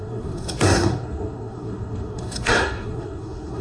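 Chef's knife cutting through a vegetable and striking a plastic cutting board twice, each cut a sharp knock, about two seconds apart.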